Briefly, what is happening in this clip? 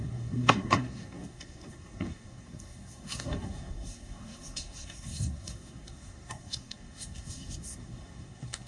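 Small plastic toy pieces handled and set down on a plastic playhouse: a few quiet, scattered clicks and taps over faint rustling.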